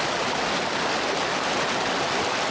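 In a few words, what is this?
waterfall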